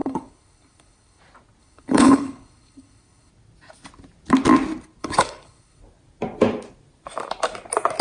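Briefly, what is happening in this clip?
Small plastic bottles and caps being handled: scattered sharp clicks and rustles.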